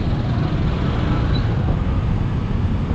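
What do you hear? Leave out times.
Wind buffeting the microphone over the running engine of a Honda ADV160 scooter and the road noise of the surrounding traffic, at a fairly steady level.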